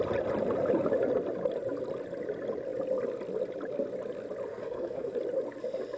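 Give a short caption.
Underwater sound of a swimming pool heard through a camera housing: a steady muffled rushing, with a few louder gurgling gushes of bubbles as scuba divers exhale through their regulators.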